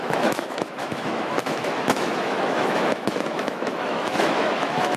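Firecrackers, Raudi and Magnum petards, going off in a dense crowd: an irregular string of sharp bangs, often less than a second apart, over a steady noisy din.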